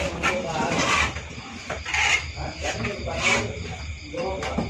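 Irregular short scrapes and knocks of hand work against a brick wall, several strokes roughly a second apart.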